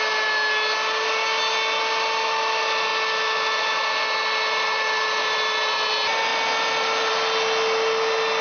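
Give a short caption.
Craftsman table saw ripping a sheet of birch paneling, its blade running loud and rough through the wood.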